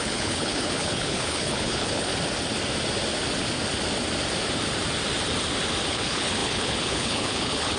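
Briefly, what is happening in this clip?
Small rocky stream rushing over low rock ledges in shallow cascades: a steady, even rush of splashing water.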